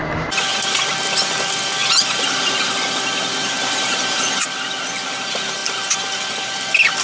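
Small clicks and taps of a Yamaha Mio Sporty scooter's carburetor parts being handled over a plastic basin, over a steady background hiss, with a few short high squeaks.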